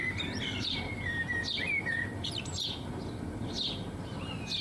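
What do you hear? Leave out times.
Garden songbirds calling off-camera.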